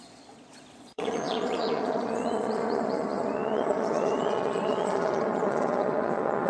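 A steady buzzing drone cuts in abruptly about a second in and holds level, with birds chirping over it.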